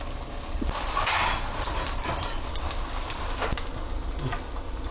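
Mung bean pancake batter sizzling and crackling in oil in a hot frying pan, with a metal spatula scraping the pan about a second in and a short click near the end.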